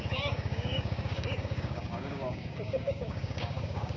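A steady, low engine rumble with a fast, even pulse, with voices talking over it.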